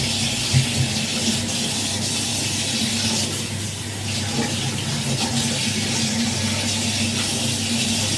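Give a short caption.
A steady high-pitched hiss with a faint low hum underneath.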